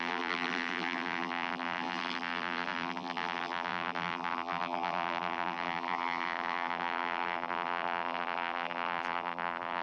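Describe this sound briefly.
Embraer E-170 twin turbofan jet spooling up for takeoff.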